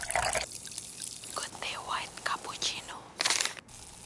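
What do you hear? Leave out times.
Coffee poured into a ceramic mug.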